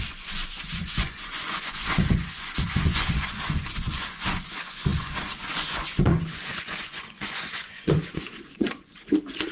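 Paper towel rubbing and wiping over a metal differential cover to clear off excess polyurethane sealant, a scratchy rustle with soft knocks of hands and metal against the bench. Several sharp clicks come in the second half.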